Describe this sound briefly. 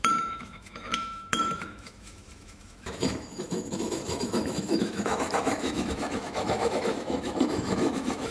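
Small steel engine parts clink and ring against a metal cover and the bench.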